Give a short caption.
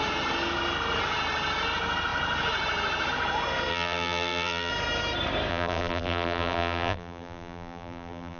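Several emergency-vehicle sirens sound at once, with stepping two-tone notes overlapping a fast warbling yelp.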